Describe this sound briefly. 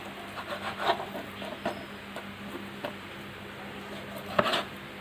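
Kitchen knife slicing raw chicken breast on a cutting board: quick knife strokes scraping and tapping on the board in short runs.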